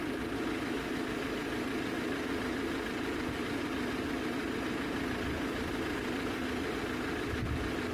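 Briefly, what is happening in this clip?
Level crossing warning bell ringing steadily while the barrier is down.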